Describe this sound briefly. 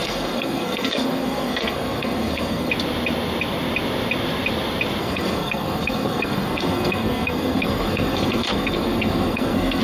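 Inside a moving car, engine and road noise rise steadily as it gathers speed.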